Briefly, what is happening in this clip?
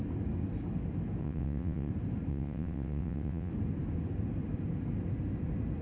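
Steady in-flight cabin noise of a jet airliner: a low, even roar of engines and rushing air, with a faint steady hum on top.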